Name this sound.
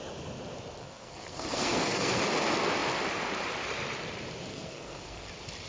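waves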